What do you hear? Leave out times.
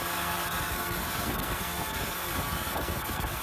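Homebuilt coaxial helicopter running on the ground, its outboard-boat engine driving the spinning rotors with a loud, steady drone.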